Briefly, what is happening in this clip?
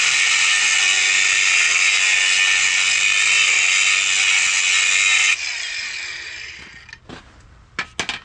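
Angle grinder with a cut-off wheel scoring a reference mark into the steel axle tube of a Ford 8.8 rear axle.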